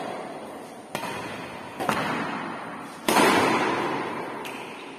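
Badminton rackets striking a shuttlecock in a rally: four sharp hits about a second apart, each ringing on in the echo of a large bare hall, the fourth the loudest. A fainter tap follows about four seconds in.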